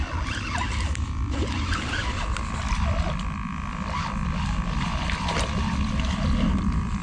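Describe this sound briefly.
Spinning reel being cranked to bring in a small black drum, over a steady low rumble, with a few sharp clicks.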